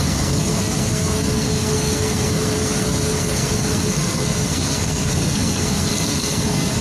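Airliner cabin noise from a window seat as the plane taxis: the jet engines run steadily with a low rumble, a hiss and a steady mid-pitched whine.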